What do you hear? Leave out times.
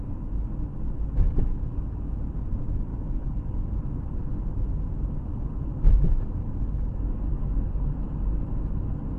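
Car driving, heard from inside the cabin: a steady low rumble of tyres and engine.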